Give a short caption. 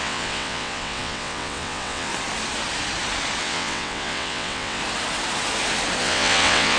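Steady hiss of rain and traffic on a wet city street.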